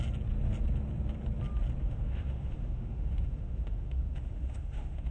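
Steady low rumble of a car's engine and tyres on the road, as picked up by a dashcam mic inside the moving car, with a few faint clicks.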